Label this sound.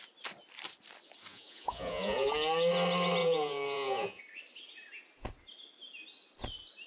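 farm animals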